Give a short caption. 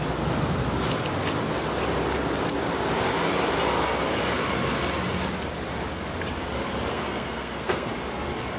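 A motor vehicle passing close by.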